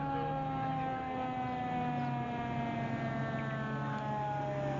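Fire engine siren on a 2022 E-One pumper, sounding one long wail whose pitch falls slowly, over the truck's engine.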